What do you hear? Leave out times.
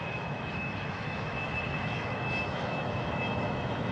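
Gulfstream IV business jet's two Rolls-Royce Tay turbofans running steadily.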